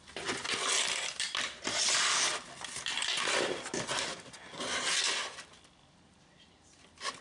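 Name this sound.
hand rubbing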